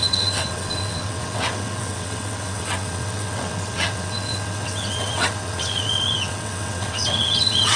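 A bird calling: short high wavering calls about five seconds in and again near the end, over a steady hum, with a few short clicks.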